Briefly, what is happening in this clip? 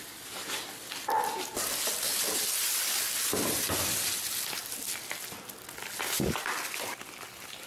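Crisp roasted skin and meat of a whole roast sheep tearing and crackling as a gloved hand pulls pieces off the carcass, with a few sharp snaps.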